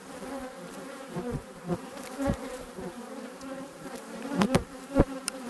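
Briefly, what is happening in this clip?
Honeybees buzzing around an open hive: a steady drone of many bees, with individual bees repeatedly swelling loud and fading away as they fly close past.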